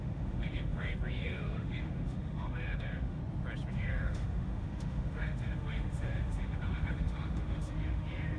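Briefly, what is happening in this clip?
Steady low rumble of engine and road noise inside a tractor-trailer cab cruising at highway speed.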